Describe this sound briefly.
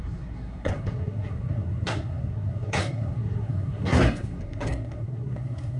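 Kenworth McNeilus rear-loader garbage truck running with its engine held at raised, steady revs to power the hydraulic cart tipper.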